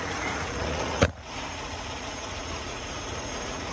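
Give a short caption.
A vehicle engine running steadily.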